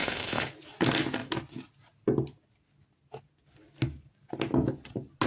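Tarot cards being handled: a string of short rustles and taps as the cards are shuffled and set down on a hard surface, about seven separate bursts with pauses between.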